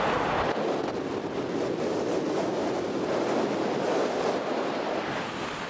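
Wind rushing over the microphone in paraglider flight: a steady, unpitched rushing noise, with no engine running.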